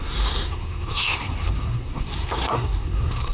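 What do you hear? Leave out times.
Paper instruction booklet being leafed through and unfolded: rustling and crinkling paper with scattered short clicks and handling knocks.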